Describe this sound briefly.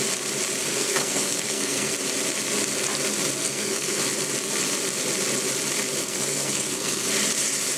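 Meat sizzling steadily as it fries on a hot cast-iron griddle plate: chicken pieces, beef steaks and sausages.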